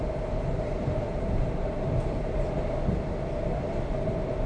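ED4M electric multiple unit running along the line, heard from inside the passenger car: a steady rumble with a steady hum over it.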